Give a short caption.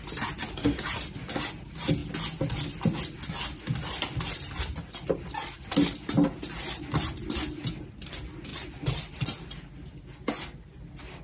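Rapid, short scraping strokes of a firm raw mango being peeled by hand, strips of skin dropping into a stainless steel sink.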